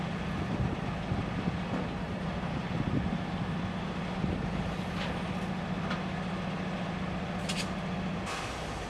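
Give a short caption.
Container handler's diesel engine running steadily while its spreader sets a 40 ft container onto a rail flat wagon.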